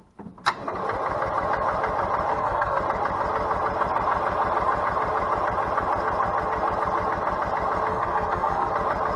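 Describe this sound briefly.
EZGO golf cart's Robin two-stroke engine cranked over by its starter-generator for a compression test, with its plug out and a gauge in its place, so it does not fire: a click.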